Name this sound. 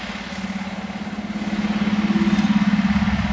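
fire truck engine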